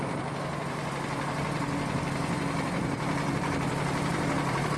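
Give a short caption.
Engines of a slow procession of old fire trucks driving past close by.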